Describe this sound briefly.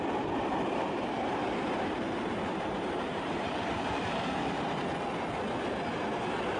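Freight train of car-carrier wagons passing close by on the near track.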